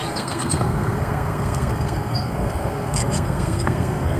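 Wind buffeting the microphone in a steady low rumble, with a few short bird chirps, one near the start and a cluster about three seconds in.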